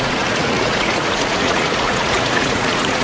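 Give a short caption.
A small creek running steadily with a constant rush of water, and a few faint clicks now and then.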